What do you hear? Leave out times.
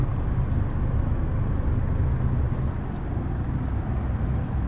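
2015 Mazda 6's 2.5-litre inline-four engine idling steadily, a low even hum.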